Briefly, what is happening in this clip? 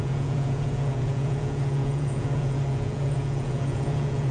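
John Deere 5830 self-propelled forage harvester running steadily under load while chopping standing corn for silage, heard from inside its cab as a constant low machine hum.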